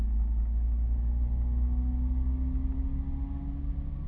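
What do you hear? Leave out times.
Nissan Sentra's GA16DE 1.6-litre inline-four heard from inside the cabin while driving, over a steady deep road rumble.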